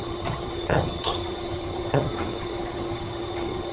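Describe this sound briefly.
About five separate sharp clicks and knocks as a Walther PPQ pistol with a fitted magwell is handled and its cross pin pressed back into the grip. A faint steady hum runs underneath.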